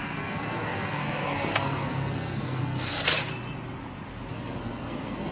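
Steady motor-vehicle traffic noise with a low engine hum, and a short, louder hiss about three seconds in.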